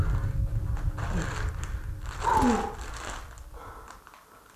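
Plastic crisp packet crinkling as it is handled, over a low rumble that fades away by about four seconds in, with a short falling vocal sound about two and a half seconds in.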